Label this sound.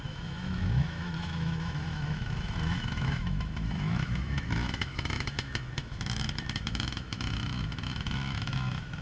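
motorcycle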